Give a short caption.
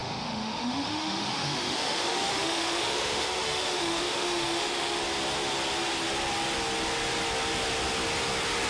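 Multi-engine, alcohol-burning super modified pulling tractor engines running low and steady.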